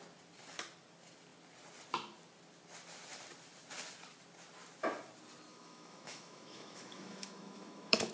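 Light taps and clicks of paintbrushes and paint pots being handled while painting, with a quick run of sharper clicks about eight seconds in.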